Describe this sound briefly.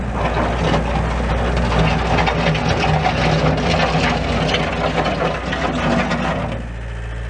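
1998 Gehl SL5365DX skid steer's Deutz four-cylinder diesel engine running under load as the machine drives over gravel.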